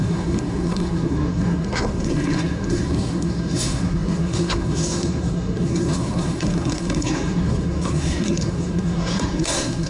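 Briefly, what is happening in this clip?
Light plastic clicks and knocks as a fuse box (battery junction box) is handled and pressed down into its mount.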